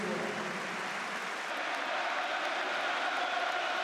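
Large stadium crowd applauding and cheering steadily.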